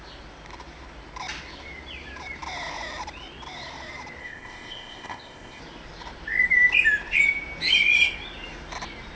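Birds chirping in short, irregular calls over a low background hiss, with a louder run of quick chirps about six and a half seconds in.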